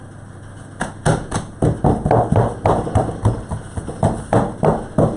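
Fingers pressing and patting the top sheet of focaccia dough down around the edges of the baking tin: a run of short taps, roughly three a second, starting about a second in.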